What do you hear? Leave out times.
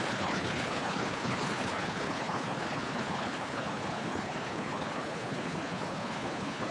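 Steady rushing of a fast mountain river tumbling over rocks: an even, unbroken whitewater noise.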